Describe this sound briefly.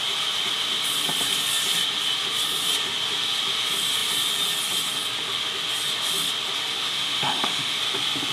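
A sawmill band saw runs steadily with a high-pitched whine while it cuts banyan wood planks. A harsher hiss comes and goes again and again as the blade bites through the wood.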